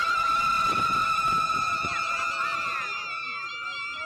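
Several women in a crowd ululating: loud, high-pitched celebratory cries held together for a few seconds, starting suddenly and tailing off near the end.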